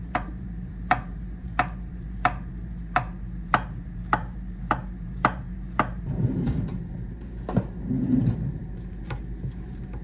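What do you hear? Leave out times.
A kitchen knife slicing a peeled banana on a wooden cutting board.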